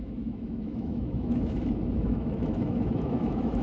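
Rotating brushes of a drive-through car wash machine scrubbing over the car, heard from inside the cabin: a low, dense rush that grows steadily louder, with finer water spatter on the glass joining about one and a half seconds in.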